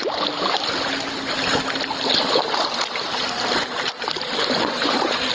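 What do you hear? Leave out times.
Water splashing and lapping against the hull of a 1999 Dagger Redline whitewater kayak as it is paddled.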